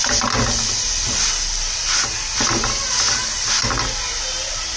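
A plastic spatula pressing and pushing a roti around a frying pan, scraping and knocking against the pan four or five times, loudest about half a second in. Underneath is a steady high sizzle of the roti frying in fat.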